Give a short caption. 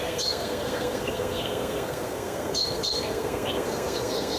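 Small songbirds singing in short trills and chirps, with a few sharp falling whistles, over a steady low background rumble.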